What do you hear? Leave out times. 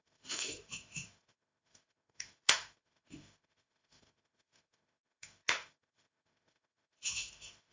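Plastic K'nex pieces being handled and snapped together: scattered sharp clicks and light clinks with quiet gaps between.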